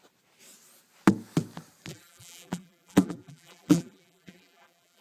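Irregular knocks and taps of a phone being handled and bumped against cloth, about nine of them, starting a little over half a second in.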